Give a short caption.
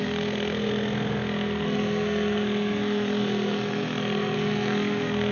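Garden tractor engine running steadily under load at an even pitch as it pulls a weight-transfer sled down the track, slowly growing louder as it comes closer.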